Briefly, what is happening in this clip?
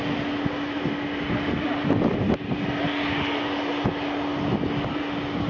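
Distant Airbus A340-300's four CFM56 jet engines idling on the ground: a steady rushing hum with a single low held tone underneath, and a few brief knocks.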